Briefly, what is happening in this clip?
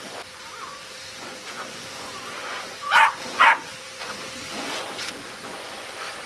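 Beagle puppy barking in short, sharp yaps at a pet fur dryer, which blows with a steady hiss.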